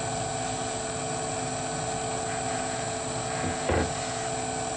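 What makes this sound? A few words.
wood lathe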